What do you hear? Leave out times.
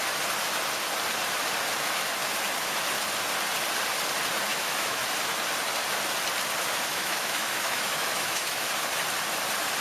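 Heavy hailstorm: hail and rain pelting down on parked cars, paving and lawn in a steady, dense rush that does not let up.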